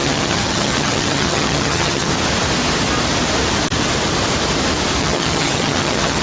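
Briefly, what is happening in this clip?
The Rhine Falls heard at close range: a loud, steady rush of falling and churning water.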